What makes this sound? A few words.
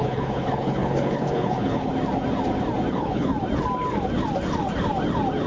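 police siren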